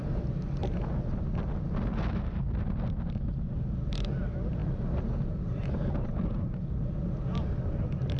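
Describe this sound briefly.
Continuous wind buffeting on the microphone of a camera mounted on a racing road bike, over road and tyre rumble from riding at speed in a group of cyclists, with scattered short sharp clicks.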